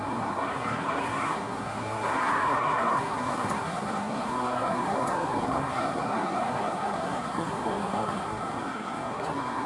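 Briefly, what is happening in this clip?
Steady traffic noise, with a Kinkisharyo P3010 light-rail car rolling into the platform.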